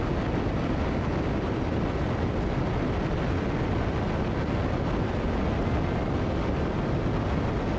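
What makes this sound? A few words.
motorcycle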